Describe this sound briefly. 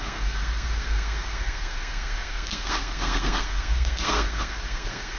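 A steady low hum with a few sharp, scattered computer mouse clicks.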